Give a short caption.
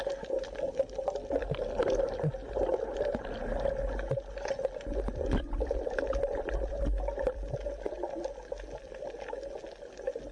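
Underwater sound picked up by an action camera below the surface: muffled water gurgling with a steady low hum, a rumble that swells and fades, and many scattered clicks and knocks.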